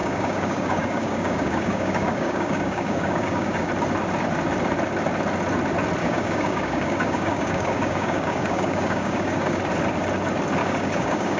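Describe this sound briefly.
Kubota DC70 rice combine harvester running steadily while it cuts ripe rice: a continuous engine drone mixed with the dense noise of its cutting and threshing machinery.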